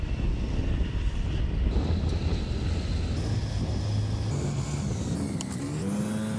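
Motor scooter being ridden, its engine running under a heavy low rumble. About four seconds in, the engine note climbs steadily in pitch as the scooter speeds up.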